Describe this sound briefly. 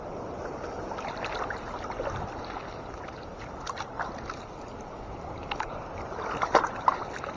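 Sea water lapping and sloshing around the fisherman as a gill net is hauled by hand, with a few sharp splashes and drips.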